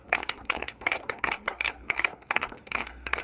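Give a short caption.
A small group of people clapping by hand, a steady run of sharp claps with no break.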